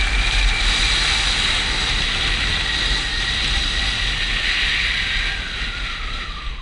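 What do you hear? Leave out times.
Wind rushing over a helmet-mounted GoPro during a parachute descent under canopy: a steady hiss with a faint whistle that slides down in pitch.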